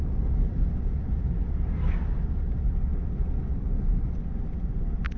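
Steady low rumble of road and engine noise heard from inside a moving car.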